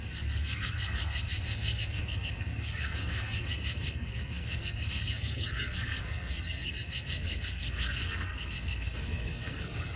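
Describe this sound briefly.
Night insect chorus.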